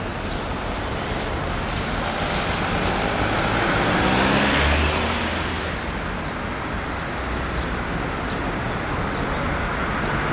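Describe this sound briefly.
City road traffic: several cars pass one after another, each swelling and fading, over a steady background hum of the street.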